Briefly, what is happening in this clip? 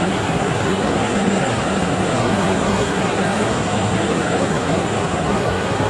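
JR ED75 AC electric locomotive with its train of flatcars.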